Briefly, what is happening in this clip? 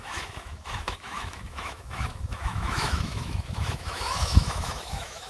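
A WLToys 12427/12428 RC off-road car driving over grass, its small electric motor whirring, with wind rumbling on the microphone.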